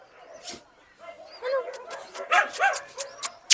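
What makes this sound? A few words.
dog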